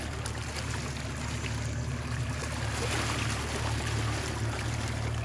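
Boat engine running steadily with a low hum, under the noise of water rushing and splashing along the hull.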